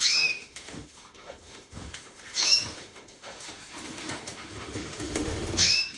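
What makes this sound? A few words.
cage bird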